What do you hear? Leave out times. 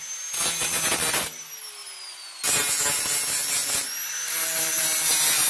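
Angle grinder with a metal cutting disc cutting into the steel floorpan of a Mazda Miata, throwing sparks.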